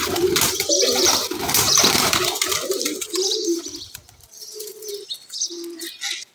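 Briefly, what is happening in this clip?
Domestic pigeons cooing.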